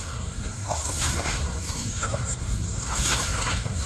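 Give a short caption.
A puppy's faint whines amid soft rustling and light knocks.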